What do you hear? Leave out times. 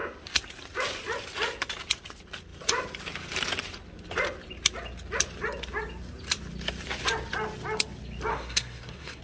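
A dog barking again and again in short calls, mixed with sharp clicks of pruning shears snipping branches.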